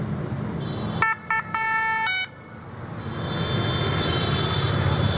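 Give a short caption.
A column of motorcycles riding past, their engines running and growing louder as more bikes come close.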